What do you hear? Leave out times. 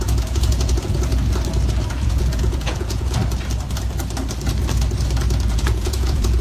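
Fishing boat's engine running with a steady low drone, under a rush of water along the hull and a scatter of sharp clicks and knocks on deck.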